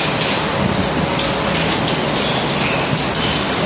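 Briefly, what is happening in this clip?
Steady rain: an even hiss with many small scattered ticks.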